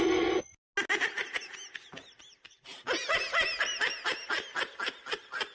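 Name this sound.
laughter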